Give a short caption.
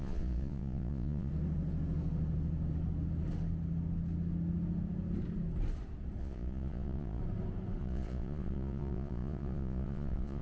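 Steady low rumble of a TransJakarta bus in motion, heard from inside the cabin, its engine hum rising and falling in pitch with speed.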